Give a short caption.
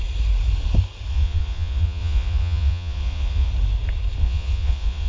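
Whitewater rushing and splashing around an inflatable raft running a rapid, with a heavy, deep rumble of wind and spray buffeting the microphone.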